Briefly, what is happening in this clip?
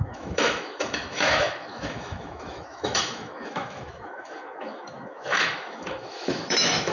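Metal hand tools, a T-handle socket wrench and a screwdriver, knocking and clinking against a Honda CD70 motorcycle's air filter housing and frame as they are fitted in place.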